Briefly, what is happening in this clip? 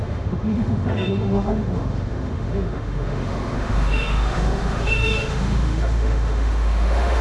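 Street traffic with a steady low rumble of vehicles and people talking in the background.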